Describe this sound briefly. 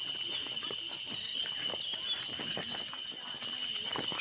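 Steady high-pitched chorus of insects in the trailside scrub, with footsteps crunching on a stony dirt trail.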